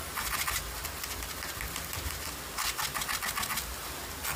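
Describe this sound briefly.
Felting needle stabbing wool into a foam pad: a long run of quick, scratchy pokes in irregular bursts, with short pauses between them.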